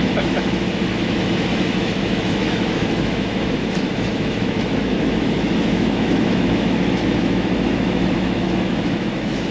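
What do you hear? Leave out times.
Car driving along a road, heard from inside the cabin: a steady engine hum with tyre and road noise.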